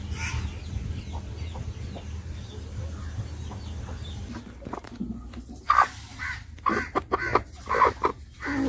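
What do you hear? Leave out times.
Domestic chickens calling.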